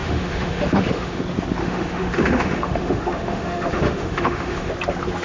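A boat motor hums steadily at a low pitch while water laps and slaps irregularly against the hull, with some wind noise on the microphone.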